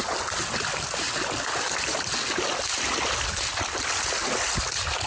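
Footsteps wading through flooded trail water: repeated splashing and sloshing as each leg pushes through.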